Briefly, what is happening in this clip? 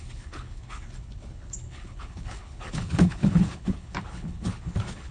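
A dog panting, with a steady low hum behind it.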